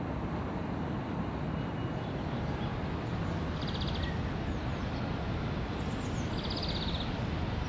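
Outdoor ambience: steady low background noise with a few short high bird chirps and two brief buzzy trills in the second half.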